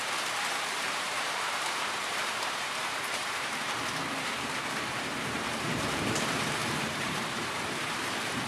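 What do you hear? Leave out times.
Steady heavy rain falling on a roof and running off its edge.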